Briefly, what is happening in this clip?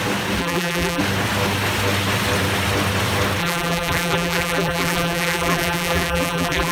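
Muller Martini Bravo Plus saddle stitcher running, its feeders and gathering line carrying printed sheets: a steady, dense mechanical clatter over a low hum.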